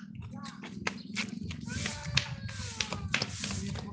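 Kitchen knife clicking and scraping against long green moringa pods as they are split and cut by hand, a run of short sharp ticks. Faint voices in the background.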